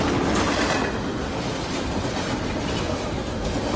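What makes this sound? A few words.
freight train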